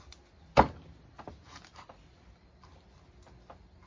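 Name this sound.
knock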